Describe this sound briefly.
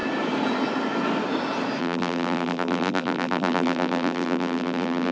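BNSF intermodal freight train rolling past close by, its wheels clattering steadily over the rails.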